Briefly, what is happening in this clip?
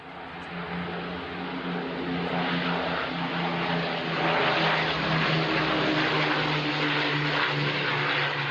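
Avro Lancaster bomber flying past, its four Merlin piston engines and propellers running with a steady deep hum.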